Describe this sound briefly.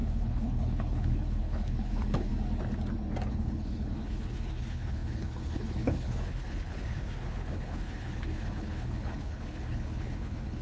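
GMC Yukon Denali's V8 engine idling steadily, with a few clicks and knocks over it.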